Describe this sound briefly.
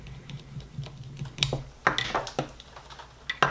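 Irregular light clicks and taps of small metal parts being handled at a fly-tying vise: a hook, a bead and wire worked by hand. A low steady hum runs underneath.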